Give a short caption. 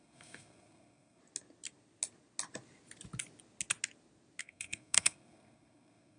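Keystrokes and clicks of a computer keyboard and mouse, irregular and scattered, singly and in small runs.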